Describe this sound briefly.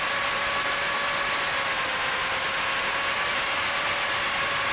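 Four brushless motors and three-inch propellers of an FPV miniquad (HGLRC 1104 7500kv motors, Gemfan 3018 props) whining steadily at an even throttle, picked up by the onboard camera's microphone.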